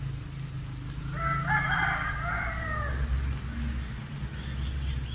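A rooster crowing once, a single long call of about two seconds starting about a second in, with a few faint high chirps around it.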